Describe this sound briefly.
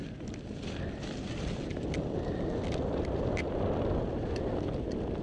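Mountain bike tyres rolling fast over dry leaf litter and dirt on a downhill trail, mixed with wind rushing over the camera microphone and occasional sharp clicks.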